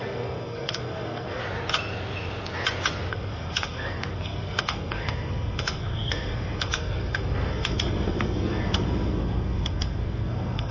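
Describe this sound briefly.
Mountain bike on a steep climb.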